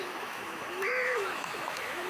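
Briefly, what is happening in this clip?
A bird cooing.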